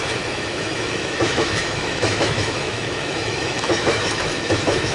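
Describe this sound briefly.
Container wagons of a long freight train rolling past. The wheels clack in repeated groups over the rail joints, over a steady rumble.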